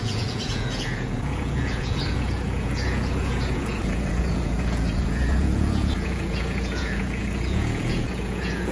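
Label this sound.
car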